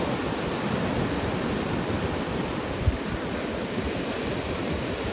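Surf breaking and washing up a sandy beach, a steady rushing hiss. Wind on the microphone adds a couple of brief low thumps.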